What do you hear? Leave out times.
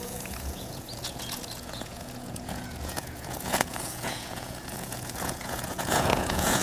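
Wood crackling and popping in a small mini fire pit, scattered sharp clicks over a steady hiss.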